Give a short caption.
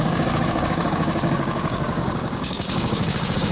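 Power tiller's single-cylinder diesel engine running and chugging as the walking tractor is driven.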